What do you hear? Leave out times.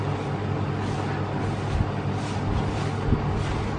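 Steady hum of a room air conditioner, with a soft, repeated crunching rustle of bare hands squeezing and turning a dry bath bomb mix of bicarbonate of soda and granular citric acid.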